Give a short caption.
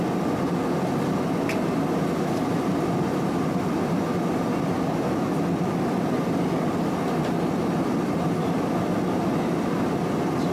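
Steady cabin roar of an Airbus A320-216 at cruise, heard inside the cabin: airflow over the fuselage mixed with the hum of its CFM56 engines, even and unbroken.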